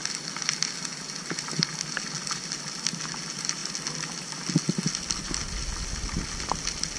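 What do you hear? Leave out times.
Underwater ambience over a rocky reef: a steady fine crackling and clicking.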